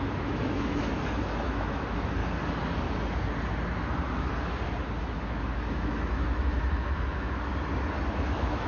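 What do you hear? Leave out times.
Steady low rumble of a diesel freight locomotive, mixed with road traffic noise.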